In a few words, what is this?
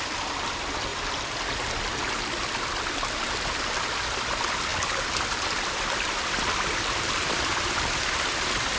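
creek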